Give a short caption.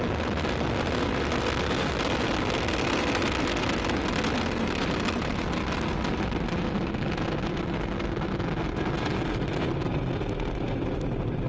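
Ariane 5 rocket climbing just after liftoff, its Vulcain main engine and two solid rocket boosters firing: a steady, deep rushing noise that holds an even level.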